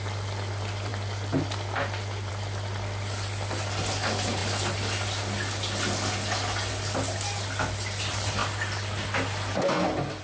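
Catfish in tomato sauce simmering in a pot: a soft bubbling, sizzling hiss with small crackles that grows a little louder about three seconds in, over a steady low hum. One short knock near the end.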